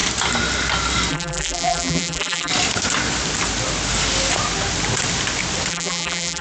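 Pug puppy chewing a red plastic clothespin: faint, irregular clicks and ticks of teeth on plastic, with a short louder cluster about two and a half seconds in.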